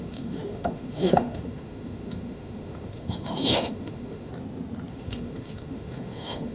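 Close-miked chewing and wet mouth clicks of someone eating soft, cheesy eggplant parmigiana, loudest about a second in and again about three and a half seconds in as a spoonful goes into the mouth.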